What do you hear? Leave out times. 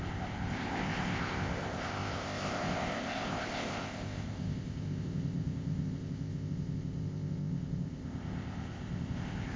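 Ambient doom metal intro.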